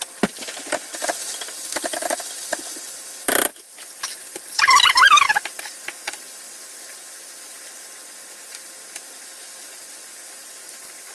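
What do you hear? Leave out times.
A steady sizzling hiss of food cooking on the stove, under light ticks of a knife on a cutting board as raw chicken breast is sliced.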